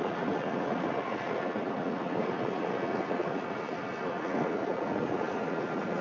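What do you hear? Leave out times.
Motorcycle engine running steadily at cruising speed at a steady pitch, mixed with wind rush on a microphone mounted on the moving motorcycle.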